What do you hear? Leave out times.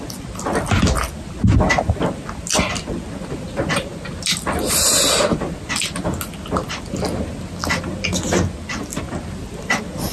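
Close-miked mukbang eating sounds: chewing and slurping of steamed beef momos and black bean noodles, with sharp clicks of a metal fork against the plate scattered throughout.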